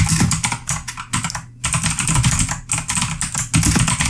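Typing on a computer keyboard: a quick, uneven run of key clicks, with a short pause about one and a half seconds in.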